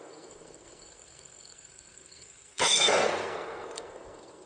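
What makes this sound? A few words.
revolver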